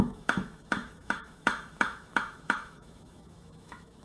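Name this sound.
knife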